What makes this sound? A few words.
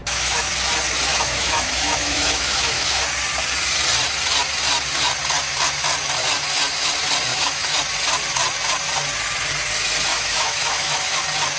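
hammer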